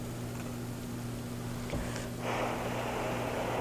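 A spoon scooping soft, cheesy scalloped potatoes out of a cast iron skillet: a light click about two seconds in, then a soft hiss lasting over a second, over a steady low hum.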